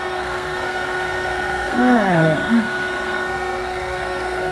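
Heat gun running steadily, a constant blowing hiss with a fixed motor hum. About two seconds in, a brief falling hum from a voice.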